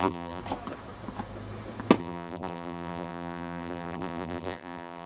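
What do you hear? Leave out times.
Tennis ball being hit with rackets and bouncing on the court: a series of sharp pops at irregular intervals.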